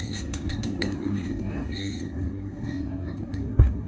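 Homemade glue-and-detergent slime being squeezed and pressed by hand on a hard surface: a few small sticky clicks in the first second, then one soft thud a little before the end as the lump is pressed down.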